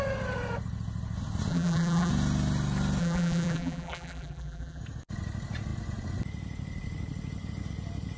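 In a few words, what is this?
ATV engine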